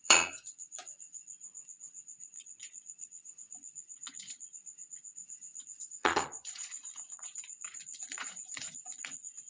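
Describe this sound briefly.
Metal parts of a meat grinder clinking and scraping as it is taken apart, with crumbly extruded mixture rustling on a ceramic plate.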